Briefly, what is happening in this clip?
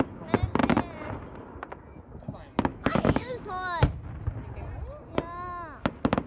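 Aerial fireworks bursting in a rapid barrage of loud bangs and crackles.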